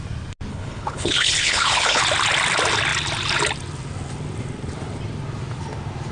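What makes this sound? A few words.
pouring water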